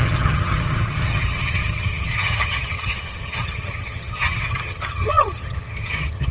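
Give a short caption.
Wind buffeting an action camera's microphone and mountain bike tyres rumbling over a gravel track at speed.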